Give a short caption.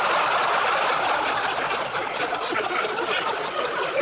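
Studio audience laughing: a burst of laughter that comes in all at once and slowly dies away.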